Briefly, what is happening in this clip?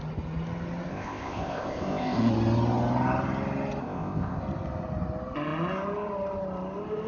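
Ferrari sports car engine accelerating hard away.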